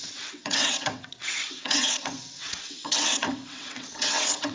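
Ratchet wrench clicking in repeated strokes, about four of them roughly a second apart, as the nut on a VW Beetle engine's generator pulley is tightened.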